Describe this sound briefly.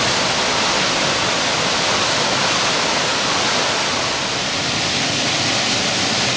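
Water cascading over rock steps in a waterfall: a loud, steady rushing.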